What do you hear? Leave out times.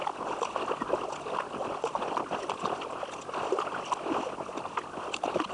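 Kayak moving through river water: a paddle splashing, drips and water gurgling along the hull, with many small irregular splashes over a steady wash.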